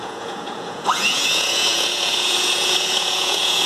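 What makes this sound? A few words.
hand mixer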